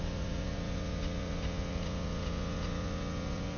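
Steady electrical mains hum with a buzzy stack of overtones and a faint hiss, from the room's audio or recording system, with a few very faint clicks.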